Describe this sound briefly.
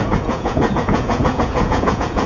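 Narrow-gauge steam locomotive No 7 Tom Rolt pulling away up a gradient.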